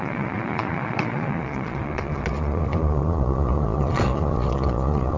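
Steady low rushing noise crossed by scattered sharp clicks and taps, the loudest about three and a half seconds in and another near the end.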